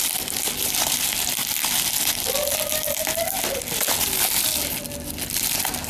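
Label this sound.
bubble wrap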